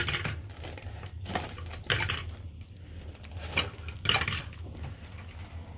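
Wooden coloured pencils clinking and knocking against each other and the porcelain sink, in several short clusters of clicks about a second apart.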